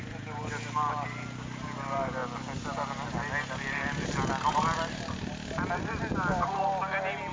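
Indistinct talking over a steady, low engine drone.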